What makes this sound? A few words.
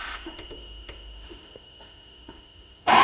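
engine starter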